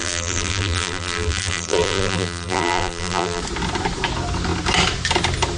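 Light clicks and taps of hands working stiff 6-gauge copper wire into the terminals of a NEMA 14-50R outlet, with two sharper clicks about one and a half and four and a half seconds in.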